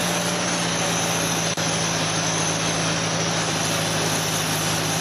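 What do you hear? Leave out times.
Ford 641 tractor engine running on wood gas from a front-mounted gasifier, pulling steadily while the tractor is driven along in third gear: an even, unbroken drone.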